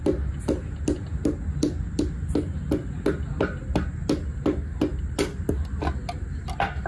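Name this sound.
piston installation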